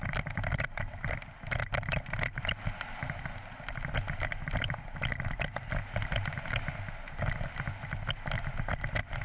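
Mountain bike running fast downhill over a loose gravel and dirt track: tyres crunching, the bike rattling, and frequent sharp knocks from stones and bumps, with wind rumbling on the helmet-mounted camera's microphone.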